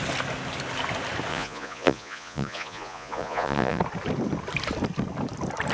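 Water lapping against a canoe and wind on the microphone, with two sharp knocks about two seconds in; the wind noise grows rougher from about halfway.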